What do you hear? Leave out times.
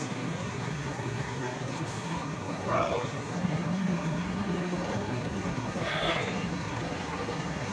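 Tri-axle coach bus's diesel engine, fitted with a racing exhaust, running at low speed as the long coach creeps out of a parking spot. Short shouted calls from people guiding it sound over the engine.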